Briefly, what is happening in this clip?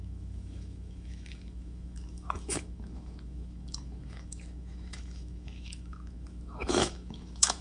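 Close-miked mouth sounds of eating soft star apple flesh scooped with a spoon: quiet wet chewing and smacking.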